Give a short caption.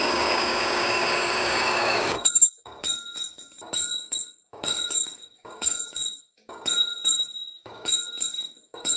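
Short pieces of half-inch steel round bar clinking against each other and the floor, with many sharp clinks that each ring with a clear bell-like tone.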